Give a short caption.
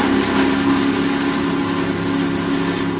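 Tree-trimming crew's wood chipper with its engine running steadily.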